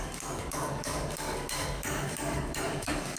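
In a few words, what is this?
hammer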